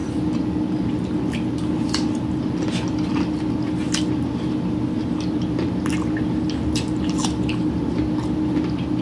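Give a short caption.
Close-up crunching bites and chewing of cucumber spears, with scattered sharp crunches over a steady low hum.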